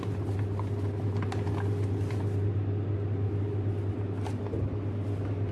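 Flour poured from a paper bag into a stainless steel bowl, with a few soft rustles and clicks as the bag is handled, over a steady low electrical hum.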